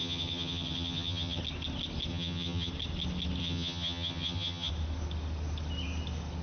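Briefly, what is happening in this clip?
A frog calling.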